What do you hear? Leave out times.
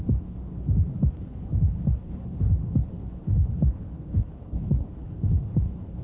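Recorded heart sounds heard through a stethoscope at the cardiac apex.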